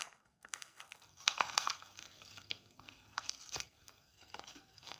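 Clear plastic blister packaging of a toy makeup set crinkling and crackling as it is handled and pulled open, with the loudest crackles about one and a half seconds in.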